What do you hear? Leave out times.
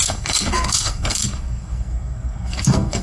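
Socket ratchet clicking in quick, uneven strokes as it works the clamp bolt of an ignition coil on the engine.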